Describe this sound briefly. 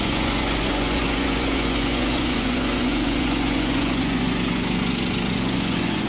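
Norwood LumberMate LM30 portable band sawmill running under load, its petrol engine driving the band blade through a log with a steady engine note under a loud, hissing cutting noise.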